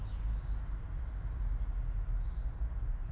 all the mornings of the ... - jun 17 2013 monday 07:08